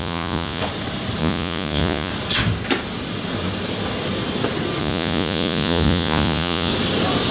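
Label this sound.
air conditioning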